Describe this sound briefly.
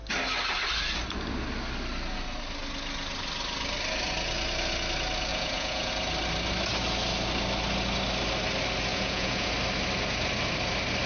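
Mazda AZ-Wagon's 660 cc three-cylinder engine starting on the key and settling into a steady idle.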